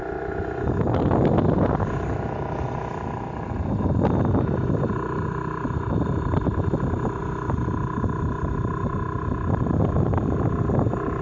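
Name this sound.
outboard motor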